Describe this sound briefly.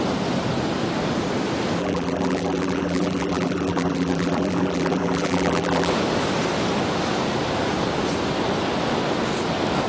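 A steady, even rushing noise.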